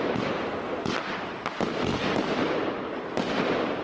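Fireworks display: about nine sharp bangs of bursting shells at irregular intervals, some in quick pairs, over a continuous rushing, crackling noise.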